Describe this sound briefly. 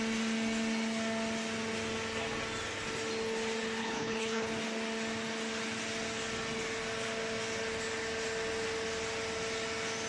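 Hydraulic baling press running.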